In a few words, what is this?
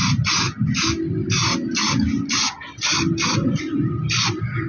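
spray can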